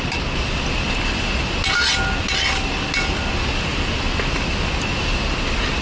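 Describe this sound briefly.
Metal slotted ladle scraping and clinking against a large aluminium pot and a plate as fried chicken is dished out.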